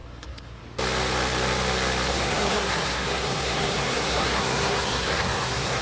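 Cirrus single-engine piston aircraft's engine and propeller running steadily, starting suddenly about half a second in.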